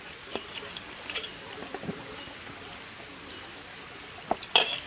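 Curry gravy poured from a metal ladle onto rice on a leaf plate: faint, soft pouring with a few light ticks, and a short, sharper clatter near the end.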